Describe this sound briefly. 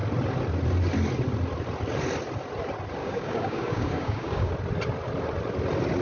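Continuous street traffic noise with vehicle horns.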